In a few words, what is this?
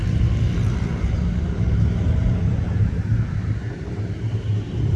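engine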